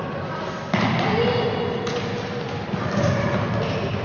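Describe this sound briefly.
Futsal ball being kicked and thudding on a wooden sports-hall floor.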